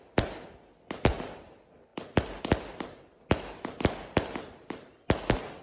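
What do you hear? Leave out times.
A 0.8-inch, 388-shot firework cake firing in rapid succession.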